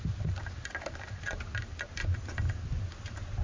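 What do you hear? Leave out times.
E-bike controller and its wiring being handled and pushed up into the bottom of the frame's down tube: irregular clicks, rattles and rustling of cables and plastic connectors, over a low, uneven rumble.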